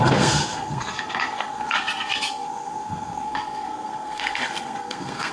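Knife and fork clinking and scraping on a plate and pie tin as a slice of pie is cut and lifted out, with one louder knock about a third of a second in and scattered light scrapes after. A faint steady hum underneath.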